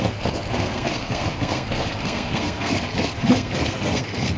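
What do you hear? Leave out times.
Jaw crusher running under load: a steady machine drone with a dense, continuous crackling and grinding of rock being broken between the jaw plates.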